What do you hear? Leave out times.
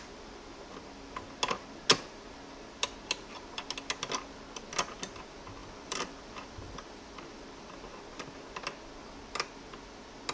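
Irregular light metallic clicks and taps of a seat belt anchor plate and its bolt being handled and threaded in by hand.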